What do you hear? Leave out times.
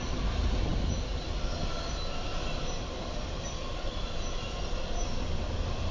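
Tier 4 diesel locomotive's air horn sounding several blasts with short breaks as the train approaches.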